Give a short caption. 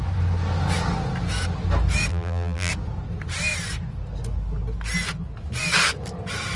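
Hand work with tools over a steady low hum.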